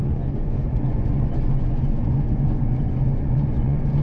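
Bus running along the road, heard from inside the cabin: a steady low engine hum over road rumble.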